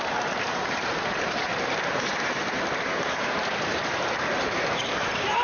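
Spectators applauding a won point in a table tennis match, a steady patter of clapping. A single voice calls out, rising and falling, near the end.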